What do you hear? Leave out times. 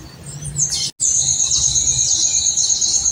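High-pitched chirping of birds and insects.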